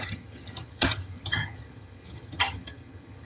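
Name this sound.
keyboard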